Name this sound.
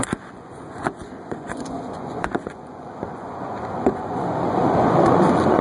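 handling noise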